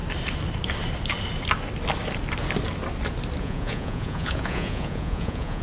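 Dog chewing and gnawing a frozen raw turkey steak: irregular crunching clicks from the hard meat, over a steady low background rumble.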